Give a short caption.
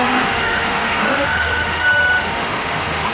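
City-centre road traffic heard from above, with the low steady hum of a bus engine running.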